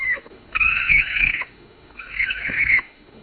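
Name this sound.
animal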